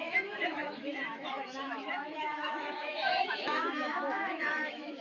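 Many women's voices at once, overlapping continuously, some notes held for a second or more.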